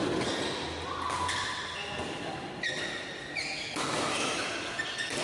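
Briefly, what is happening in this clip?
Doubles badminton play: sharp hits of rackets on the shuttlecock and quick footwork on the court mat, echoing in a large hall.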